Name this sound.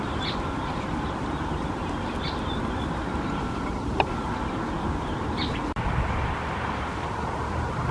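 duckling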